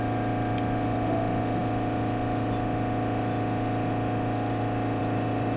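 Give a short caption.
Running noise inside an electric train carriage: a steady hum made of several unchanging tones, the train travelling at an even speed.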